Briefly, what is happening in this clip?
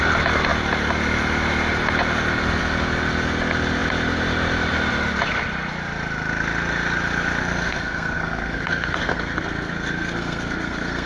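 Go-kart engine running under load.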